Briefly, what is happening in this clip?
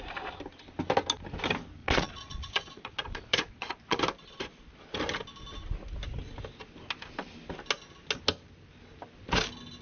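Hand tools and hands working on the plastic casing of a Singer sewing machine: irregular clicks, knocks and scrapes of a screwdriver on screws and of plastic being handled and pried.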